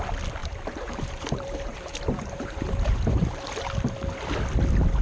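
Small wind-driven river waves slapping and splashing against a kayak hull in short scattered splashes, over steady wind noise on the microphone.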